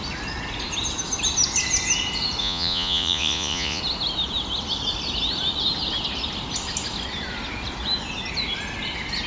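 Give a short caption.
Birds chirping and twittering in a continuous chorus of short, high calls and quick trills.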